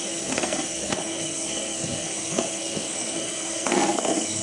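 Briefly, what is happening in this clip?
Electric hand mixer running steadily as its beaters mix flour into egg batter.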